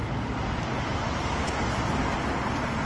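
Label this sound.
road traffic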